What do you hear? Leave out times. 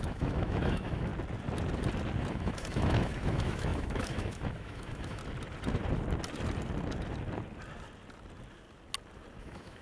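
Wind buffeting a chest-mounted camera's microphone as a Nukeproof Scalp downhill mountain bike descends a rocky gravel trail at speed, the tyres and frame rattling over the stones.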